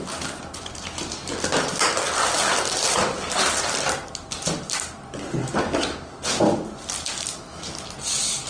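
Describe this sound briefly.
Wrapped trading-card packs and a cardboard hobby box being handled: irregular crinkling and rustling with short, sharp crackles as packs are lifted out and stacked.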